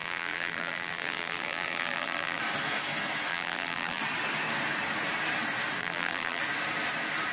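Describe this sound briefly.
Sacha inchi shelling machine running as it cracks the seeds and separates shells from kernels: a loud, even mechanical noise.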